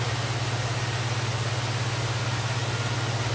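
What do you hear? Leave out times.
Waterfall: a steady, even rush of falling water with a strong low rumble underneath.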